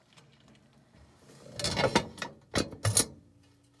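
A padded package and papers rustling and scraping against a metal mailbox compartment, then two sharp metallic bangs in quick succession as the compartment's metal door is shut, the second with a low thud.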